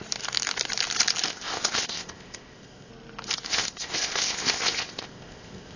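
Clear plastic wrapper of an individually packaged sponge cake crinkling as it is lifted out and handled, in two bouts with a pause of about a second between them.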